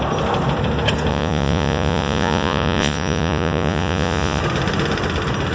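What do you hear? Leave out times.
Kramer KL11 tractor's diesel engine running steadily at low revs, freshly overhauled.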